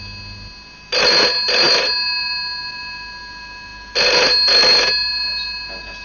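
Telephone bell ringing with the British double ring: two pairs of short rings, one about half a second in and another about three and a half seconds in, each fading away after the pair.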